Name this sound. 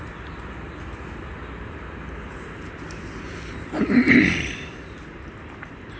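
throat clearing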